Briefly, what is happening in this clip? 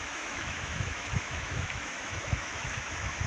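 Shallow stream running steadily over stones, with a few brief dull low thumps on the microphone.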